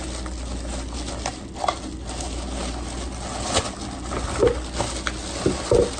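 Clear plastic bag crinkling and rustling as a juicer part is unwrapped and handled, with a few short knocks about four and a half and six seconds in.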